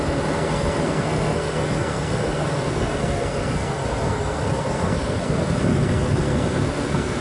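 ATV engine running under way, a steady drone that swells briefly about six seconds in.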